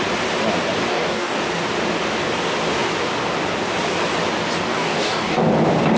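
Steady hiss of an indoor pool hall while a diver stands on the springboard. About five seconds in, the sound jumps much louder as he takes off, with a sharp crack a moment later.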